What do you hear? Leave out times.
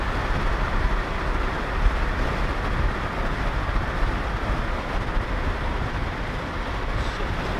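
Steady road and wind noise of a car travelling at highway speed, heard from inside the car, with a strong low rumble.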